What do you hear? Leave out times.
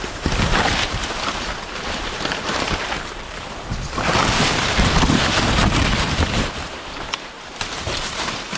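Dry corn stalks and leaves rustling and crackling as someone pushes through standing corn, the leaves scraping right against the microphone.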